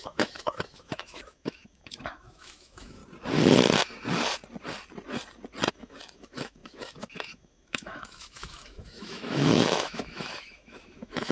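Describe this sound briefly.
Freezer frost being bitten and chewed close to the microphone.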